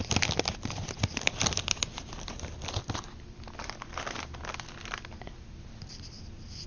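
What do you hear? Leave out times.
Crunching and chewing of spicy corn snack chips, in several bouts of crisp crackling.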